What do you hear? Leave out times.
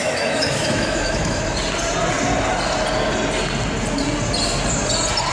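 Basketball game sounds in a gym: a basketball bouncing on the hardwood court, with sneakers squeaking as players run. Indistinct voices of players and spectators call out, and the sound echoes in the hall.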